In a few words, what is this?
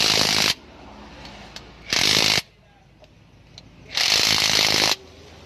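impact wrench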